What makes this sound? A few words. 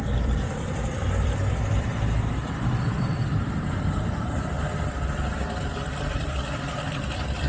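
car engine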